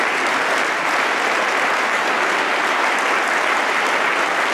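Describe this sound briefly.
Audience applause, dense and steady, holding at one level throughout.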